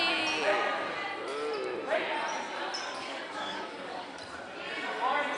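Crowd voices and shouts echoing in a gymnasium during a basketball game, with a few sharp knocks of a basketball bouncing on the hardwood floor.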